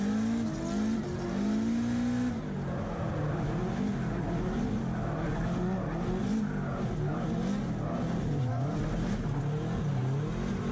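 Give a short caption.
Nissan S13 drift car's engine heard from inside the cabin, revving up and down over and over through a drift, with tyres skidding.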